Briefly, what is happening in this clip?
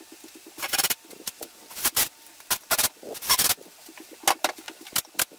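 Cordless driver running in short bursts, driving screws into cabinet panels, amid sharp knocks and clatter of boards and tools being handled.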